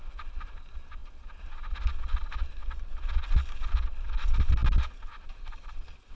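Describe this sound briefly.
Scott Aspect 770 mountain bike ridden over a leaf-covered dirt trail: tyres rolling over the ground and the bike rattling over bumps, with wind buffeting the helmet-mounted microphone.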